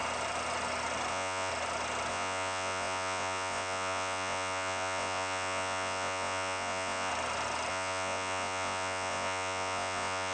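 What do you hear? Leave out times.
A steady, unchanging machine-like running noise with a constant hum and hiss.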